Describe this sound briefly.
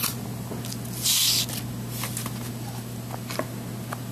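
Paper and aluminium foil being handled on a wooden tabletop: scattered light clicks, taps and rustles.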